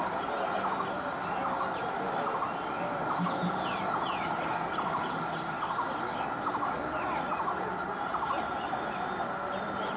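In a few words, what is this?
bird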